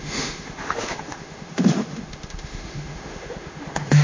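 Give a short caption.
Paddle strokes moving an Ascend H12 hunting kayak through calm water, with a few knocks of the paddle against the hull.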